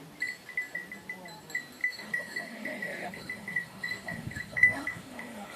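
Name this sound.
cowbell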